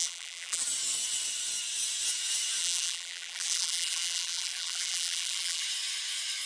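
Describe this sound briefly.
Cordless angle grinder grinding the steel bars of a combine key stock grate clean to prepare them for welding, in long passes with four brief breaks where the disc comes off the metal.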